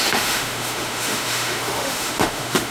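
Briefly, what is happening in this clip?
Bakery work sounds: scattered knocks, taps and clatter of utensils and trays.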